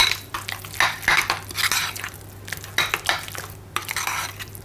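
A spoon stirring parsley into ricotta in a bowl: several sharp clinks of the spoon against the bowl, with soft scraping and squishing of the thick cheese in between.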